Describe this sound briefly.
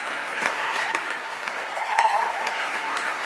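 Audience applauding, a steady mass of clapping.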